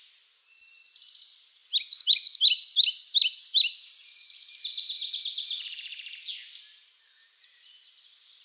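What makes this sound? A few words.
rain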